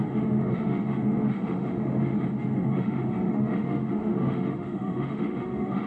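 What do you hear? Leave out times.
Diesel switch locomotive running along the track with its engine's steady drone.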